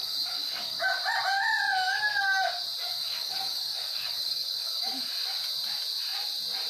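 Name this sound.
rooster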